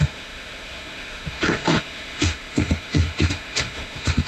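Keystrokes on a computer keyboard, in short irregular runs of clicks that start after a pause of about a second and a half.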